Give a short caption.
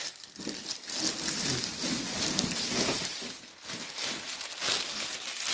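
Clear plastic wrapping rustling and crinkling as it is handled and pulled, with a cardboard box being shifted.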